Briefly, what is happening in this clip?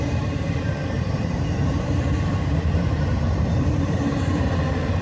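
Freight train of empty intermodal well cars rolling past at speed: steady, unbroken noise of steel wheels running on the rails.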